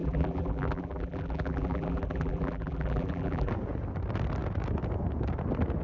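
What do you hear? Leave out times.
Wind buffeting the microphone from a moving vehicle, in irregular gusts over steady road and engine noise.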